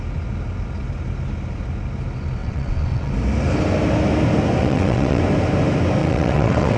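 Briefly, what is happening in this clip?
Heavy diesel truck engines running steadily while a dump truck tips its load of dirt.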